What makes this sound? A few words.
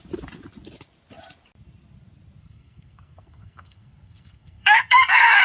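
rooster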